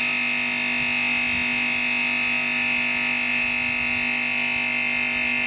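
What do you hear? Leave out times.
Diamond blade of a CNC five-axis bridge saw cutting a stone slab: a loud, steady whine with a constant high tone over a low hum from the blade motor.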